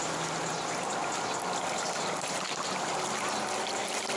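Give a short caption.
Small waves lapping and trickling against a rocky shoreline, under the steady low hum of a distant motorboat, with a few faint ticks.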